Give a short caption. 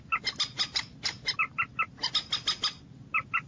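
Common moorhen calling.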